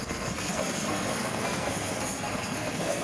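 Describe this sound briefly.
Diesel locomotive horn sounding two blasts.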